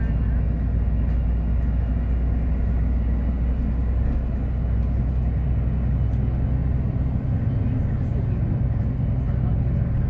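VDL SB200 single-decker bus heard from inside the passenger saloon while driving: a steady low engine and road drone with light clicks and rattles from the body. About seven seconds in the deepest part of the drone fades and a higher engine note takes over.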